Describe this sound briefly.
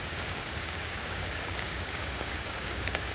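Rain falling steadily and faintly, an even patter with scattered sharper drop ticks.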